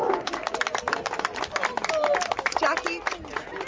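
Small crowd applauding: a steady patter of many hand claps, with people talking over it.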